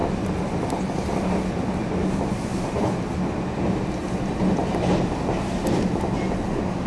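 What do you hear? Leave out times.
Taiwan Railway EMU700 electric commuter train running at speed, heard from inside the passenger car: a steady rumble of wheels on rail over a low hum, with scattered clicks as the wheels pass over rail joints.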